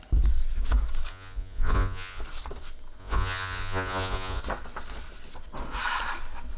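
Hardcover picture book being handled and opened close to the microphone: paper and cover rustling and rubbing, with several low bumps from the handling.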